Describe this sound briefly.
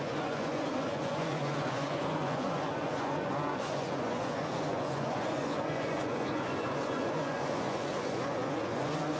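Two-stroke motocross bikes racing, their engines revving up and down and overlapping continuously as riders work the throttle through the turns.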